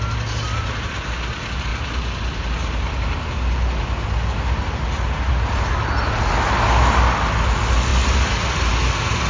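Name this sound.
garbage truck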